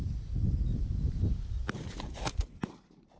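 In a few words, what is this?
shotgun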